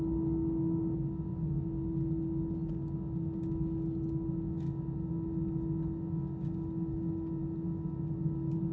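Airliner cabin noise: the jet engines' steady hum with a constant whine over a low rumble, heard from inside the cabin while the aircraft is on the ground. A few faint clicks sound through it.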